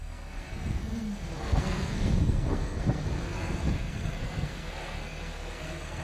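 Homebrew quadcopter's motors and propellers whirring as it hovers low, with a pitch that wavers up and down. The sound grows louder and more rushing from about one and a half seconds in.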